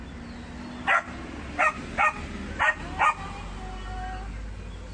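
An excited dog barking five times in quick succession, short yapping barks spread over about two seconds starting a second in.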